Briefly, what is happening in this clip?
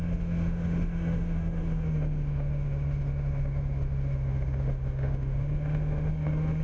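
Kawasaki Brute Force ATV engine running steadily under way on a dirt trail, its pitch easing up and down a little a few times as the throttle changes.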